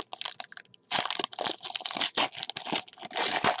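Foil wrapper of a Panini football trading card pack crinkling and crackling as it is torn open by hand, in a dense run of crackles that gets louder about a second in.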